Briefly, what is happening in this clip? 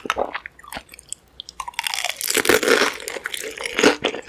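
Close-miked eating sounds from a mouthful of pan-fried dumpling in spicy sauce.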